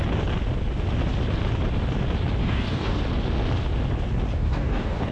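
Steady wind buffeting the microphone on the deck of a sailing catamaran under way: a continuous low rumbling rush.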